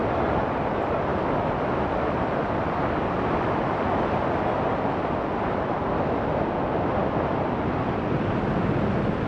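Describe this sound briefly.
Wind blasting over a wrist-mounted action camera's microphone in a tandem skydive freefall, a loud steady rush.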